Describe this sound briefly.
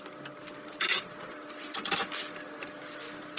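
Bench drill press running and drilling through aluminium extrusion.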